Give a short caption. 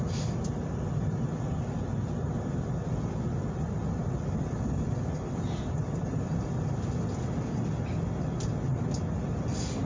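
Hanshin 9300 series electric train running along the line, a steady low rumble with occasional sharp clicks.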